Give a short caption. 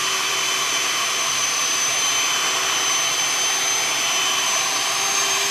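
Handheld electric mixer running steadily, its beaters churning chocolate cake batter in a bowl, with a high, steady motor whine.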